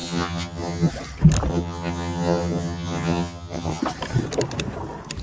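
Small waves lapping and slapping against the hull of a drifting fishing boat, with scattered irregular knocks and rustling handling noise.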